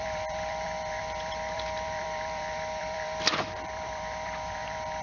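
A steady mechanical hum with several fixed high tones runs throughout. About three and a half seconds in, a single sharp snap is heard as the bowfishing bow is shot.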